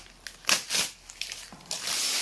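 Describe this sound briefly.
Gift-wrapping paper being torn and crumpled off a cardboard box: a series of short rips and crinkles.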